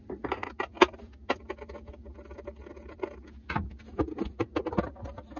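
Torx security screwdriver working the screws out of a plastic espresso-machine base, then the base being lifted off: a run of small, irregular clicks and scrapes, with a sharper click near the end.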